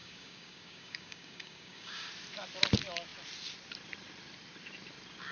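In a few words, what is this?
knock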